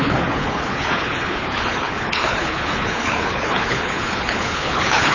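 Steady rushing background noise of an ice-hockey rink during play, picked up by an overhead rink camera, with two sharp clicks about two and four and a half seconds in.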